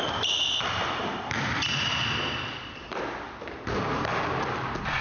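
A basketball thudding on an indoor court, with sneakers squeaking on the floor: short squeaks near the start and a longer one about two seconds in.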